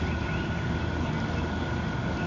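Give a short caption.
A steady low mechanical drone with a thin steady high tone over it, and a few faint clicks.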